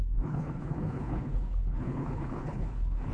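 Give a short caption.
Car driving on a road, heard from inside the cabin: steady engine and tyre noise.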